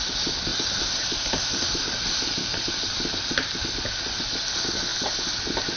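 Sliced leek frying in hot oil in a clay pot: a steady sizzling hiss with many small crackles as it is stirred with chopsticks and cooked toward golden brown.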